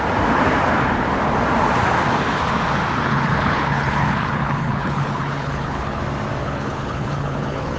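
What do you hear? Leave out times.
Car driving along a city street, heard from inside the cabin: a steady hum of engine and road noise that swells and eases slowly.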